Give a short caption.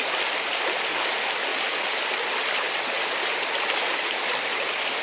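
Swift river current rushing over rocks and through shallow riffles: a steady, even hiss of moving water.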